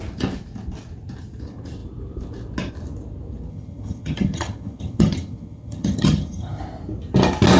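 Small screwdriver driving self-tapping screws into XLR connectors on an aluminum case panel: scattered light metal clicks and ticks, with a louder clatter near the end.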